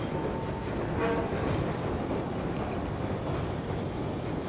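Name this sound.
city noise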